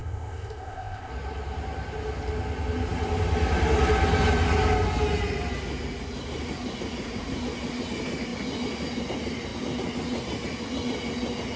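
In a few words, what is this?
freight train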